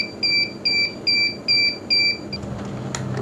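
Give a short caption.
Countertop vacuum sealer beeping during its heat-sealing cycle while the lid is held down.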